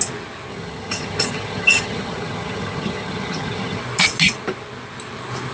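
Oil heating in a wok over a gas burner: a faint steady background with a few light ticks, then a sharp double click about four seconds in.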